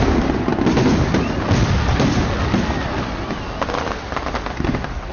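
Fireworks display: dense bangs and crackling from bursting aerial shells, thinning out to scattered cracks in the second half.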